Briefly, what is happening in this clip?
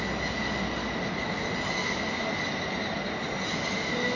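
Train wheels squealing on the rails.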